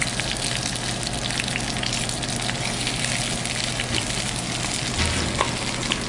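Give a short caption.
Salmon fillets crusted with thin potato slices frying potato-side down in clarified butter in a stainless steel frying pan: a steady sizzle with dense, fine crackling, the potato scales browning.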